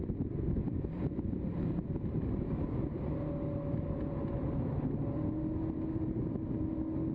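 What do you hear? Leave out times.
Mazda MX-5 race car's four-cylinder engine heard from inside the cockpit under hard acceleration. Its note climbs with the revs several times and falls back at each gear change, over a steady rush of wind and road noise.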